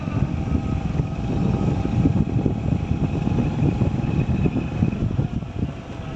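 Motorcycle riding along a rough dirt road, heard from on board: the engine runs steadily under a constant, uneven rumble of wind and road noise.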